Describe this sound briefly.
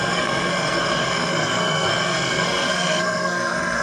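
Small bench lathe's motor running with a steady whine while the cutter takes a light pass on the tenon.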